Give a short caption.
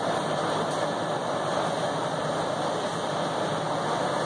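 Mitsubishi ML3015EX Plus CO2 laser cutting machine running while it cuts 1 mm cold-rolled steel sheet: a loud, steady rushing machine noise.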